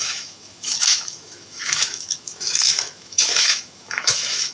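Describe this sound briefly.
Bare hands tossing and squeezing raw chopped onion, peppers, tomatoes and potatoes in a metal tray to coat them with spices.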